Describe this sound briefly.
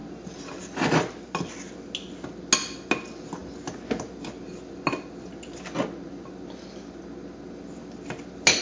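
Metal spoon clinking and scraping against a ceramic mixing bowl in irregular taps.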